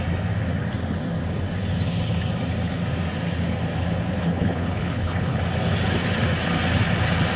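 Kubota DC95 combine harvester's diesel engine running steadily under load as it cuts and threshes rice, growing a little louder toward the end as the machine comes closer.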